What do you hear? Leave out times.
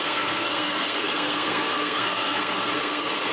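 Table saw running steadily while a wooden board is fed through the blade to cut a series of slots.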